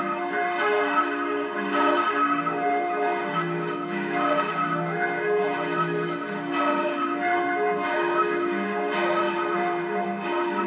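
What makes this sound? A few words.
church bell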